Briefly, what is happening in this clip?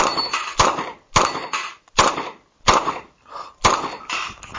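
Rapid pistol fire, about two dozen shots, with steel plate targets clanging and ringing after many of the hits.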